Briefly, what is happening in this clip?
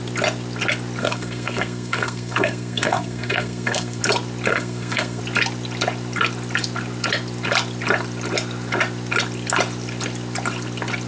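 Air bubbler in an aquarium side breeder box gurgling.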